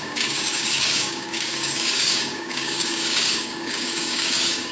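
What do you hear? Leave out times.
Stainless steel wire mesh weaving loom running.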